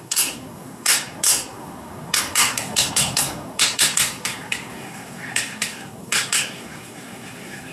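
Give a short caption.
Metal spoon clinking against a bowl as yogurt is stirred and thinned with milk.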